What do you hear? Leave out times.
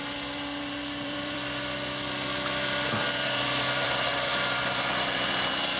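Align T-Rex 600 radio-controlled helicopter flying overhead.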